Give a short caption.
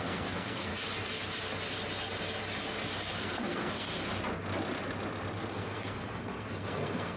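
A crab boat's engine running steadily under a continuous rattle and clatter of wire crab pots being handled on deck, with a hiss that swells and fades over two long stretches.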